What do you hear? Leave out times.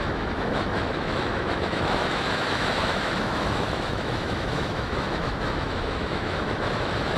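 Wind rushing over the onboard camera's microphone on a 4.5 m Valenta Salto H101 model glider in flight. A loud, steady rushing noise that swells and eases a few times.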